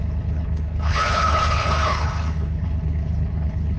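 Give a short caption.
Wacker Neuson EZ38 mini excavator's diesel engine idling steadily.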